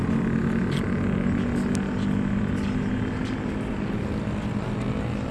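Steady low engine hum, with a few faint clicks.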